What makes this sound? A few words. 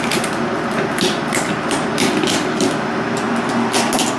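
crab shell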